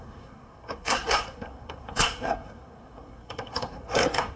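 A new 120-tooth carbide blade being fitted onto a DeWalt miter saw's arbor: a few sharp clicks and clinks. Three spaced-out knocks come in the first half, and a quicker run of small clicks comes near the end.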